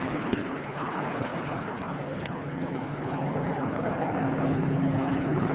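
Sulcata tortoise biting a raw corn cob: a few sharp cracks of kernels popping under its jaws, over a steady low engine-like hum.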